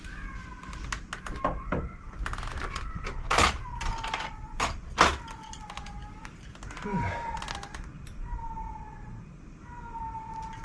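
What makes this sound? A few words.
animal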